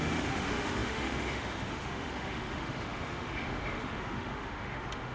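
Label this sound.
crossing signal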